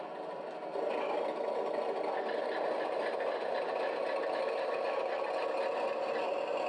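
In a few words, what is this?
model locomotive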